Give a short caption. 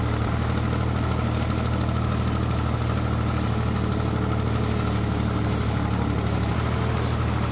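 IMT 549 DV tractor's four-cylinder diesel engine running steadily under load, driving a SIP Tornado 80 corn picker through standing corn, with the picker's machinery running in the mix. Heard from the tractor's seat.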